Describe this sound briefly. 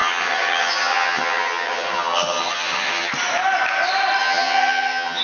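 Basketball dribbling on a gym floor during a game, with players and spectators talking and calling out, echoing in a large hall.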